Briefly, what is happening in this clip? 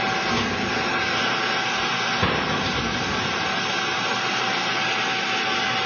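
Air blower forcing air into a wood-fired combustion chamber: a steady rushing noise with a constant whine as the air supply is turned up to drive combustion.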